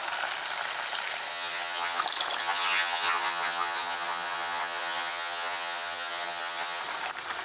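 Hot oil sizzling and crackling steadily as a coconut-jaggery filled kayi puri (sajappa) deep-fries in a steel kadai on a medium flame. The crackle grows louder and busier for a few seconds about a second in, then settles back.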